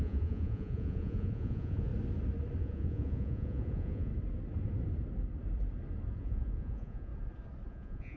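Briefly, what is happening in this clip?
Commuter electric train of the Gyeongui–Jungang Line running on the rails, heard inside the car.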